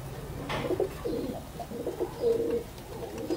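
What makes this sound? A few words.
pigeon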